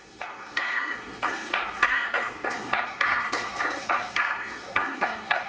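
Hand-held wooden semantron (toacă) beaten with a wooden mallet: a rhythm of sharp, ringing wooden knocks, about three a second, with the pitch changing from stroke to stroke. It starts with a few fainter taps and gets louder about half a second in.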